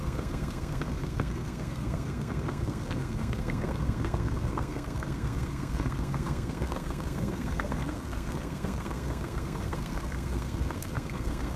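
Hot pot broth boiling hard in a wide pot: a steady bubbling with faint small pops.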